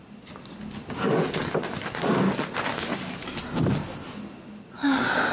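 Plastic LEGO Technic model handled and rattling, with scattered clicks, then set down on a table with a single knock about three and a half seconds in, followed by a short breathy exhale.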